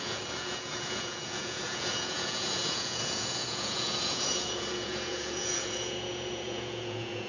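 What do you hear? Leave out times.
Table saw running, its blade cutting the first kerf through the crosscut sled's laminate-covered plywood base as the sled is pushed across.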